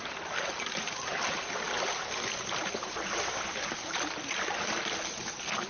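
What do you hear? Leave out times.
An inflatable rubber rowboat being rowed into reeds: oars dipping and splashing, with reed stalks brushing and scraping along the hull and occasional knocks from the oars.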